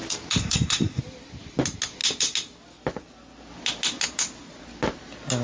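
Sharp taps and clicks in quick clusters of three or four, from the electric fan motor's end cover being knocked lightly to seat it on the housing, which is still a little loose.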